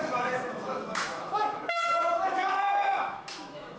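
A horn sounds once for a little over a second, a steady high tone, signalling the start of the round. It is framed by two sharp cracks, with voices in the background.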